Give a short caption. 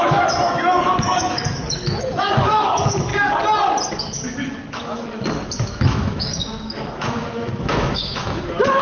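Basketball being dribbled on a hardwood gym floor during play, with repeated short bounces in a large, echoing gymnasium, over players' voices.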